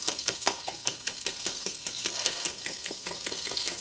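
Raw eggs being beaten with a fork in a bowl: a steady, quick rhythm of about five or six strokes a second, the tines clicking against the bowl and the beaten egg sloshing.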